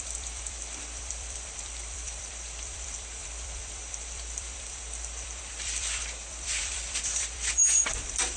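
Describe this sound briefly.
White oyster mushroom tempura deep-frying in hot oil in a pan: a steady sizzle full of fine crackles.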